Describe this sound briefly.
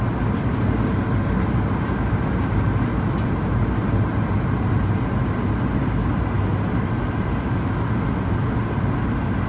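Cabin noise of a Boeing 737-900ER on descent, heard from a window seat beside the wing: a steady rumble of its CFM56-7B engines and the airflow.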